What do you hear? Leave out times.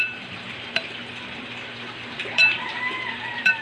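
Metal spoon stirring chopped raw shellfish in a ceramic bowl, with irregular sharp clinks of spoon on bowl throughout.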